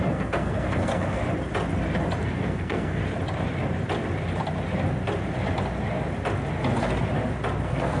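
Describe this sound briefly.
New Holland 377 small square baler running, packing straw into bales, with a steady run of clatter and repeated knocks from its mechanism over the steady hum of the tractor engine driving it.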